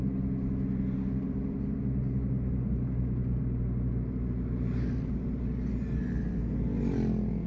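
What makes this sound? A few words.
car engine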